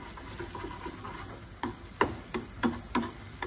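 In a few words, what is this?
chopsticks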